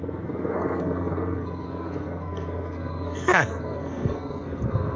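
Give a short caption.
Recycling truck's engine running in the distance.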